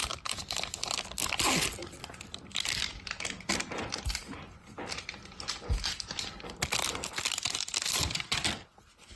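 Silver foil card pack crinkling and rustling as it is handled, in scattered crackly bursts, with the foil being torn open.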